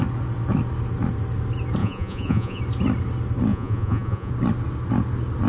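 Labrador retriever swimming, huffing in a steady rhythm of about two breaths a second as it paddles.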